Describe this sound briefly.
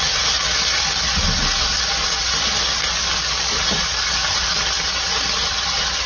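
Soybean sprouts and sliced onion sizzling in olive oil in a stainless steel pan as they are stirred.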